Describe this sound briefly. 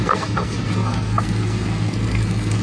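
Steady low hum of running machinery.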